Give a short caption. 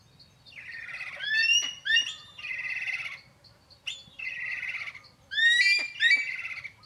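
Greater spotted eagle calling.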